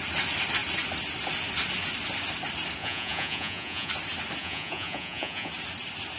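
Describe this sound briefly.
Freight train of open box wagons rolling past.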